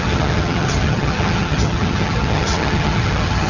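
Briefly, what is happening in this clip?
Park toy train running, heard from aboard.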